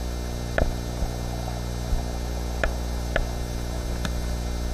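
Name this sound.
camera hum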